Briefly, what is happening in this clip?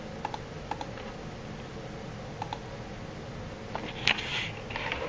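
Scattered faint clicks and taps over a steady low hum.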